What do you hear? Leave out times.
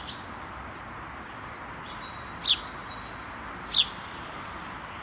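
Small songbirds chirping.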